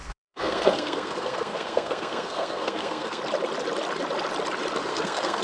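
Small creek running steadily between shelves of ice and snow, a continuous trickling and gurgling of water.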